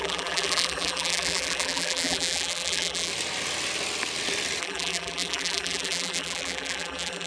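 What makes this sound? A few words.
track-cleaning car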